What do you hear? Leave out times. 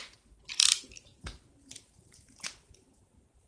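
A utility knife slitting plastic shrink-wrap on a comic book, and the film being torn and crinkled off: a handful of short crackles and rustles.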